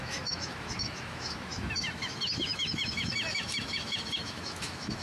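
Birds calling: a steady scatter of high, quick chirps that thickens into a fast run of sharp calls from about halfway through to near the end.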